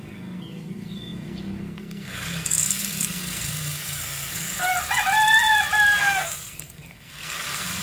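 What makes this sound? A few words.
pellets pouring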